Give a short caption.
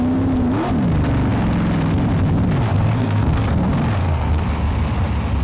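Dirt modified race car's engine heard from inside the car, very loud, blipped up and down at low speed.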